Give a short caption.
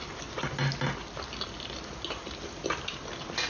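Chewing and biting into a chicken burrito close to the microphone, with wet mouth clicks.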